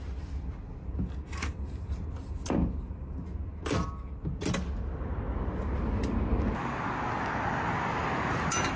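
Hotel room door's metal lever handle and latch clunking as the door is worked: three sharp clicks in the first five seconds. After that comes a steady rushing hiss that starts abruptly.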